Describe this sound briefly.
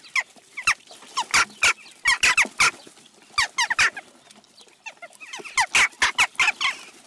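A flock of western jackdaws calling: many short, sharp calls overlapping, coming in loud bunches with thinner spells between.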